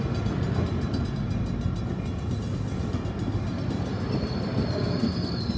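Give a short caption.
COASTER diesel commuter train arriving at a platform.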